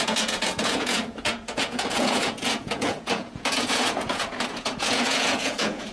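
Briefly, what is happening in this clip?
Thin titanium sheet of a roll-up stove chimney pipe being handled and fitted by hand: a rapid, irregular run of metallic clicks, crinkles and scrapes, broken by short pauses.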